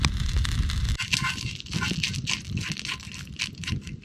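Campfire crackling under a pan. About a second in, this gives way to a wooden stick scraping and stirring in a small metal pan, a run of short irregular scrapes.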